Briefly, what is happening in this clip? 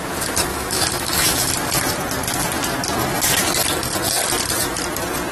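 A foil trading-card pack being torn open by hand, its wrapper crinkling. There are faint crackles first.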